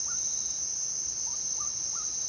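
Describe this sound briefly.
Outdoor nature ambience: a steady high-pitched insect drone.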